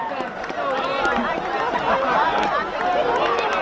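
Several people talking over one another: crowd chatter among onlookers.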